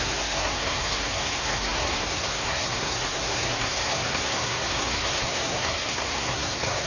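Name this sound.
frying food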